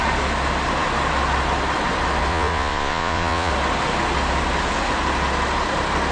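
KiHa 47 diesel railcar standing with its engine idling: a steady low rumble, with a faint steady whine above it.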